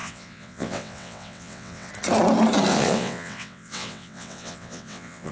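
A metal spoon stirring thick chicken curry gravy in a pressure cooker pot, with wet sloshing and squelching and light clicks of the spoon against the pot. The stirring gets louder for about a second near the middle.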